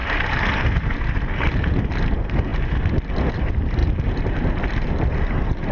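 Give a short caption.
Steady low wind rumble on the microphone of a chest-mounted camera on a moving bicycle, mixed with tyre noise and small knocks and rattles from the bike.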